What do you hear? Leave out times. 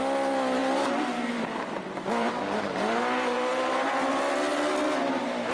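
A sports-prototype race car's engine being worked hard through a slalom, its pitch rising and falling again and again as it accelerates, lifts off and shifts between the cones.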